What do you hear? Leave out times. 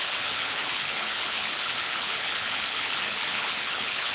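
Beef liver with onion and bell peppers sizzling steadily in a frying pan, with a few short knocks of a wooden spatula against the pan as it is stirred.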